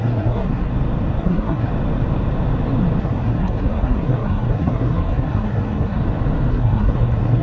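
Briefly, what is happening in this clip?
Steady car rumble heard from inside the cabin while driving.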